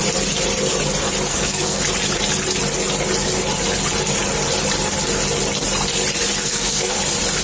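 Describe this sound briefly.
Water running steadily from a tap, an even hiss.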